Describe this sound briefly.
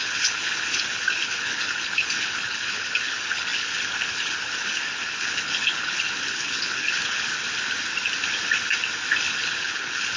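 Heavy rain falling steadily, with many sharp drops striking close by at irregular moments.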